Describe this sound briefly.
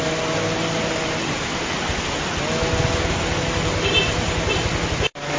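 Heavy rain pouring down onto a street and the tarp awnings and umbrellas over it: a steady, dense hiss.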